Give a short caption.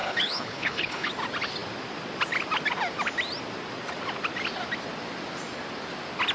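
Stripe-throated bulbuls calling.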